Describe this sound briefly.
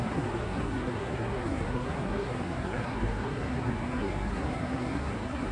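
Handheld butane torch burning steadily, its flame firing an enamel bead on a mandrel.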